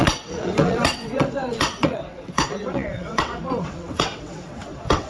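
Butcher's cleaver chopping through a beef leg cut on a wooden log block: seven sharp strikes, evenly spaced at a little under one a second.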